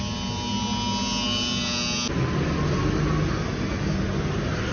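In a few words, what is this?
traffic noise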